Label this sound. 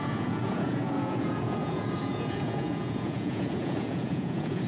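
train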